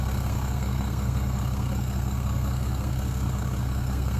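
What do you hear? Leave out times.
A Ram 2500's 6.7-litre Cummins turbo-diesel straight-six idling steadily.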